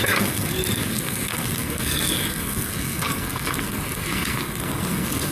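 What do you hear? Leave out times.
Light clicks and taps from chicken-liver bait being handled in a plastic tackle tray over a steady faint background hiss.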